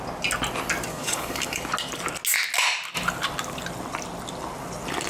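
Aluminium Diet Coke can cracked open with a short sharp pop and fizz about two and a half seconds in, followed by a few soft gulps of soda.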